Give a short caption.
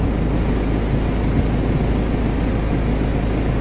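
Steady low rumble with a constant hiss, with no distinct calls or impacts.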